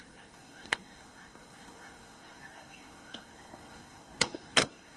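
Gutter-trim retaining clips being snapped onto a Jeep Cherokee XJ's roof drip rail: a sharp click about a second in, then two louder clicks close together near the end.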